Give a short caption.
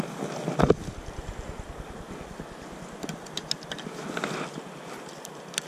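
Wind rumbling on the microphone over the steady rush of creek water, with scattered clicks and knocks from handling the fly rod and reel.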